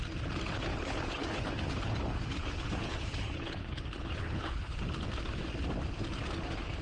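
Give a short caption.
Mountain bike riding down a dirt trail, heard from a camera mounted on the rider or bike: tyres rolling over dirt with the frame and chain rattling over bumps, and wind on the microphone.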